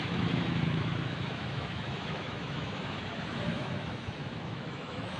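Steady road traffic: cars and motorcycles driving past on a busy multi-lane road, a little louder about half a second in.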